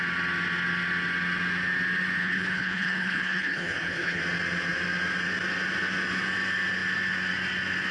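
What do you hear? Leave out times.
Polaris Indy snowmobile engine running steadily under way, heard from the rider's seat.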